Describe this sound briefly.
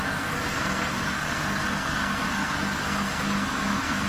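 Atta chakki flour mill running, its electric motor driving the grinder as flour is milled: a loud, steady mechanical hum with a low tone and a grinding rush.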